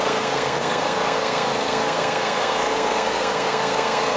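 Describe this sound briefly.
Farm tractor engine running steadily as the tractor drives across the field pulling a fertilizer applicator, heard close up.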